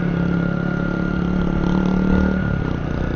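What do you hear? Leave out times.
Yamaha XTZ 125's single-cylinder engine running under way, its pitch rising and falling as the bike speeds up and changes gear.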